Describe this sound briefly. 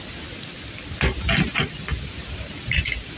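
Small plastic princess doll figures being picked up and set down on a green plastic stand: scattered light clicks and taps in small clusters.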